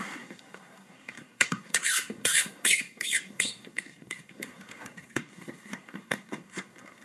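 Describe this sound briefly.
Small bolts squeaking as they are turned out of the orange 3D-printed plastic LCD housing of a Prusa i3 MK3 with a small driver.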